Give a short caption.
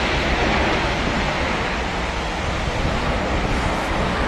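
Steady rushing of traffic on a rain-soaked highway, tyres hissing on the wet road and swelling as cars pass, with wind buffeting the microphone.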